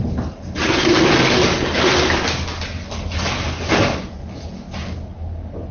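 Crinkly rustling, likely paper wrapping, as an item is lifted from the box and unwrapped. It stops about three and a half seconds in, and fainter handling sounds follow.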